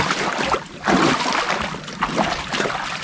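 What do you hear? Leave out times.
Water splashing and rushing in irregular bursts as sticks and mud are pulled from a beaver dam, opening it up so the pond drains.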